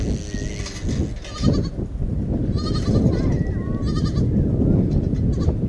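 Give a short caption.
A goat bleating several times in short, quavering calls, over a heavy low rumbling noise on the microphone.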